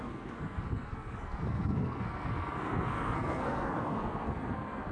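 Freight train hauled by a GBRf Class 66 diesel locomotive passing, its wagons running along the rails with a steady rumble that swells in the middle, under heavy wind buffeting on the microphone.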